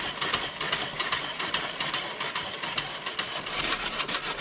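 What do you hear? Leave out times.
Hand-cranked shaved-ice machine grinding ice cubes: a long, steady crunchy rasping after a few knocks and clatters as it is loaded.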